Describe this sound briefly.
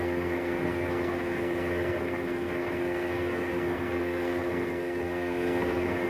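Outboard motor of a small Spitfire speedboat running at a steady cruising speed, a constant drone that holds one pitch throughout.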